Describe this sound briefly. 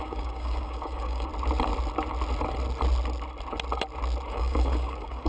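Mountain bike rolling over a rocky dirt singletrack, heard from a handlebar-mounted camera: a steady low rumble with constant rattling and clicking as the bike and mount jolt over stones and gravel.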